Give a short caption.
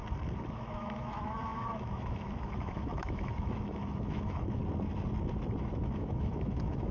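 Steady wind rumble on the microphone with tyre and road noise as the Raev Bullet e-bike is ridden.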